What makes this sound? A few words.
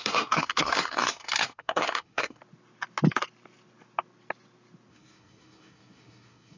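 handling noise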